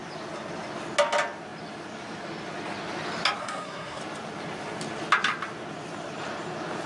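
Sharp metallic clicks and clinks as the protective caps are handled and pulled off the filler connectors of a truck's LNG fuel tank: three sets about two seconds apart, the first and last doubled, over a steady background noise.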